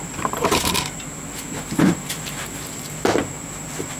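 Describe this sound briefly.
Scattered light clicks, taps and knocks from hands handling wires and parts in a bench grinder's painted sheet-metal base.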